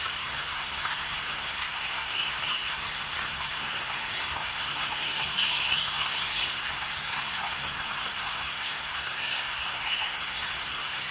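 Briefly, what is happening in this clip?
Steady sound of running water like a stream.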